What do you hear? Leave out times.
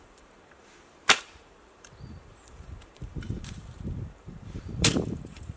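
A spade scooping loose soil and tipping it over an underground oven pit.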